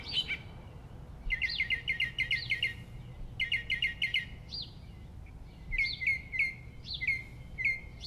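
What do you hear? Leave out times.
Mockingbird singing.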